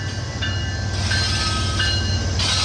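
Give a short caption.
Diesel freight locomotives approaching and drawing alongside, their engine rumble growing steadily louder.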